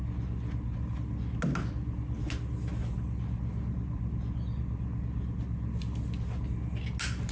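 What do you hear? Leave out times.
Steady low electrical hum with a few sharp small metal clicks.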